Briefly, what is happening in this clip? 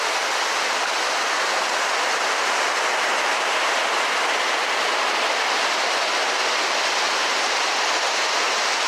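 Ocean surf breaking on a beach.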